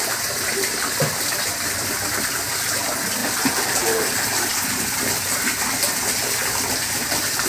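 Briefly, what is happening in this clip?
Water pouring steadily from a wall-mounted waterfall spout into a small swimming pool, with splashing from people swimming in it.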